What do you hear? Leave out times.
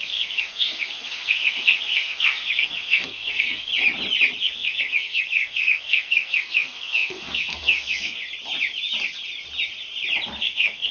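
A flock of young broiler chicks peeping continuously, many at once, in a dense high-pitched chorus. The chicks have been sprayed wet with disinfectant and are chilled.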